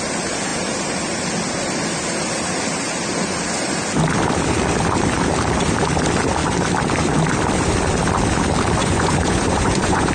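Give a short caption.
A stream rushing steadily.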